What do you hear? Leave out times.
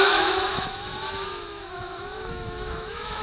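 VIFLY R220 racing quadcopter's brushless motors and propellers whining in flight, the pitch wavering with the throttle.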